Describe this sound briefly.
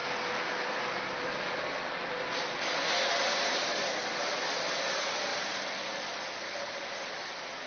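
A small motorcycle engine running at idle.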